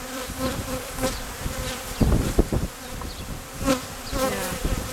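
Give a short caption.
Honeybees buzzing around an open hive as a steady hum.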